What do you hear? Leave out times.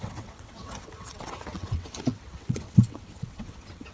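Hamsters scrabbling about in wood-shaving bedding: faint, irregular rustles and light taps, with a few louder thumps.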